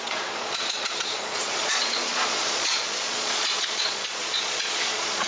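Wooden mallet tapping the handle of a carving gouge, which cuts and splits chips from a large block of wood in repeated light knocks, with one sharper knock near the end.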